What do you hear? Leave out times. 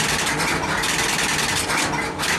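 Rapid, irregular mechanical clicking and rattling at a GTE 120B payphone while a call to a busy number is placed.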